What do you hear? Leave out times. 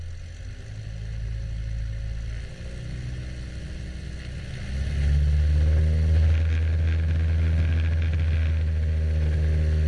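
Aviat Husky's propeller-driven piston engine running on the ground.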